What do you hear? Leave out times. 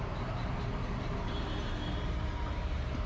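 Busy road traffic: vehicle engines running with a steady low hum, and horns sounding, late on as a quick string of short beeps.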